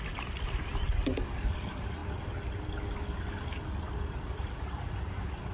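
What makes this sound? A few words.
pool water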